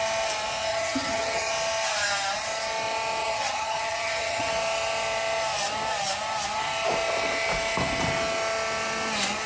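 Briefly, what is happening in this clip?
Small cordless pet nail grinder running steadily with a high motor whine, its pitch dipping briefly each time the spinning drum is pressed against the dog's nails.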